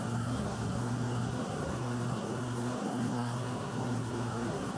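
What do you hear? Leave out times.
Airboat's engine and large air propeller running steadily at speed: a loud, even drone with a constant low hum.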